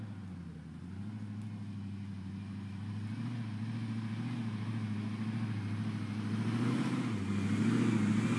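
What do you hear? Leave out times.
Modified off-road Jeep's engine running under load on a dirt climb, its pitch rising and falling with the throttle.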